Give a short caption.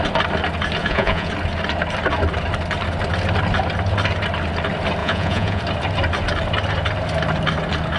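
John Deere 6930 tractor engine running steadily under load while pulling a cultivator, heard from the tractor as a loud, steady low drone.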